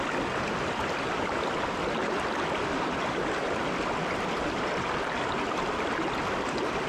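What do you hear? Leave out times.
Steady rushing of a river running fast over a shallow stretch.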